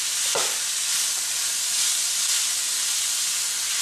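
Grated beetroot and coconut mix sizzling in a pan as it is stirred with a silicone spatula: a steady hiss with one light knock about half a second in.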